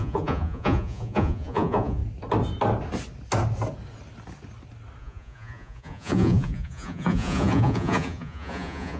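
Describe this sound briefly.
Metal clicks, rattles and knocks from an old Bedford TK truck's cab door and its latch being worked with pliers.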